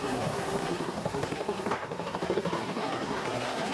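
Big Thunder Mountain Railroad mine-train coaster climbing its lift hill, the lift chain clattering in a fast, steady rattle under the cars.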